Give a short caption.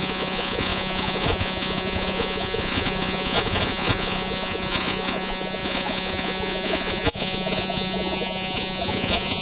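Petrol-engined walk-behind concrete saw running steadily, its blade cutting wet concrete pavement.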